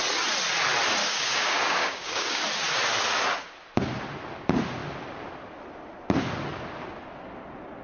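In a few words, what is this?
firework rocket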